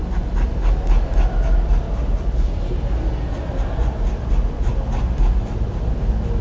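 Pencil sketching on paper in a sketchbook: many short scratching strokes in quick succession, over a steady low hum.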